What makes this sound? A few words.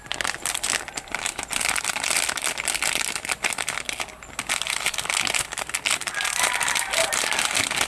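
crackling, rooster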